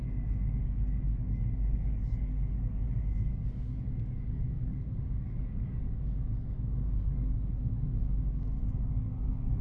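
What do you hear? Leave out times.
Cabin noise inside a Whoosh high-speed electric train running at about 246 km/h: a steady low rumble with a faint humming tone.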